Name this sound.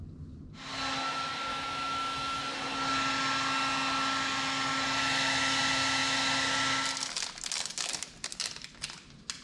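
hair dryer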